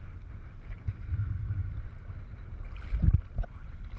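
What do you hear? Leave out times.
Choppy sea water sloshing and splashing against a waterproof camera housing at the surface, with irregular splashes and gurgles as the camera dips into the waves, over a low rumble of wind and water.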